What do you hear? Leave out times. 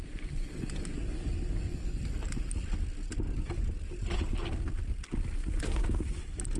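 Mountain bike riding along a dirt singletrack: a steady low rumble of tyres on dirt and wind on the microphone, with the bike rattling in many quick clicks and knocks over bumps and rocks.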